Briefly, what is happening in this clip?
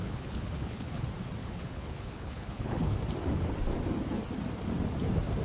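Heavy rain falling steadily, with two rolls of thunder.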